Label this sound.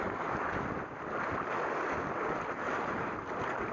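kayak paddling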